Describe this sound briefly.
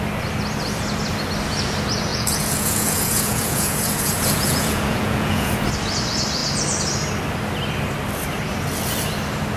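Songbirds singing in short repeated phrases several times over the steady rush of stream water.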